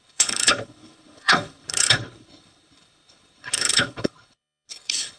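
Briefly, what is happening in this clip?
Steel wrench working a tiller-blade bolt on a tractor rotavator: about eight irregular, sharp metallic clicks and scrapes as the spanner is fitted, turned and repositioned on the bolt.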